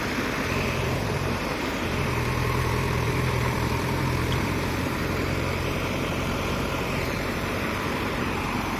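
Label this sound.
backhoe loader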